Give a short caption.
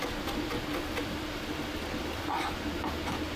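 Chef's knife chopping fresh parsley on a wooden cutting board.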